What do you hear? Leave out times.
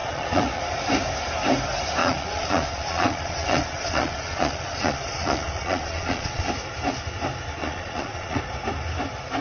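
1860s open-cab steam locomotive: a loud steady hiss of escaping steam that cuts off suddenly.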